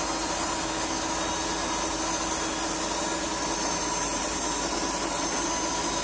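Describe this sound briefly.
KP Forsttechnik PT-130 band sawmill running steadily, a constant machine hum over the hiss of the saw.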